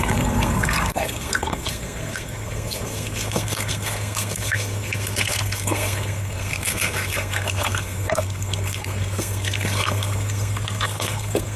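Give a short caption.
A jelawat fish being scaled with a knife on a plastic cutting board: a long run of short scratchy clicks as the scales scrape off, with water trickling and splashing on the wet fish.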